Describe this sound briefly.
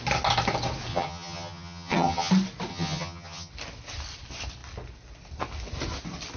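Plastic bottles, bags and cardboard packaging rustling and clattering as they are picked out of a rubbish pile by hand and dropped into a woven plastic sack, with irregular knocks and crinkles.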